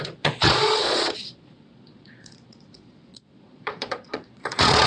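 Cordless right-angle impact driver with a 5/16 nut driver run in two short bursts of about a second each, backing out small 8 mm bolts; a few light metallic clicks come just before each burst, and the second burst starts near the end.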